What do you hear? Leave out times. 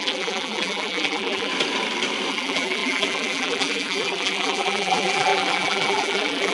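Model railway train running on its track: a model ex-LYR 2-4-2T tank locomotive's electric motor whirring with a faint whine, and its goods wagons rattling and clicking over the rail.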